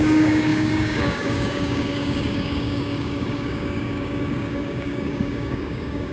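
Rage Black Marlin RC speedboat's motor whining at speed across the water. The steady tone dips slightly in pitch about one and a half seconds in and slowly fades as the boat runs away.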